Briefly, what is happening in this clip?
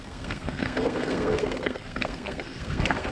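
Mountain bike descending a dirt and rock woodland singletrack: tyres running over the trail surface, with frequent knocks and rattles from the bike as it goes over bumps.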